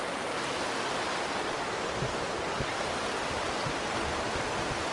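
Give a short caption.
Steady, even rush of the Reekie Linn waterfall, swollen in spate.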